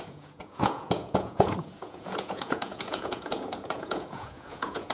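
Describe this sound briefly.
Rapid, irregular metallic clicks and taps: a motorcycle's rear axle being pushed and worked through the wheel hub, spacers and swingarm while the wheel is lined up.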